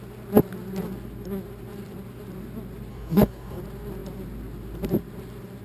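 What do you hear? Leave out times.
Wasps buzzing close around a nest entrance, the buzz swelling and fading as they fly past. Irregular sharp ticks come through, several of them louder than the buzz.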